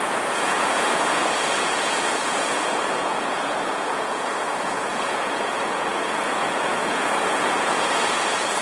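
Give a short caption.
Heavy storm surf breaking and washing up the sand at the water's edge.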